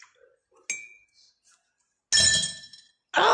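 A metal teaspoon clinking against a ceramic mug of milk tea: a few light taps, a sharp ringing clink about a second in, then a much louder clatter with ringing about two and a half seconds in.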